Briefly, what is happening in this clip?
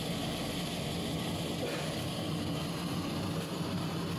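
Freshly lit gas stove burner running with a steady rushing sound under the pot.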